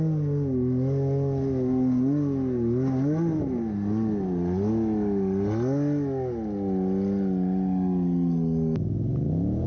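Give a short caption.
Sport side-by-side UTV engine revving up and down over and over as it claws up a steep, loose dirt hill, the throttle worked on and off.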